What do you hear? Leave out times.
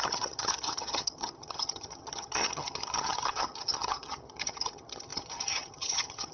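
Crinkling, crackling and tearing of a trading-card pack's foil wrapper handled and opened by hands in nitrile gloves.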